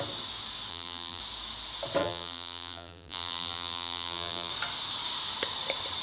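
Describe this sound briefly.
Electric stand mixer's motor starting with a rising whine while the dough hook works flour and oil into dough.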